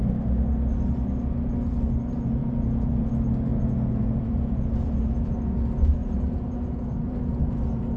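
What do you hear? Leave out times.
Scania K360IB bus's DC13 six-cylinder diesel running under way, its revs climbing and dropping back several times through the Opticruise gearbox.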